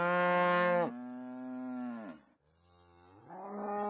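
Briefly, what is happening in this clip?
Cattle mooing.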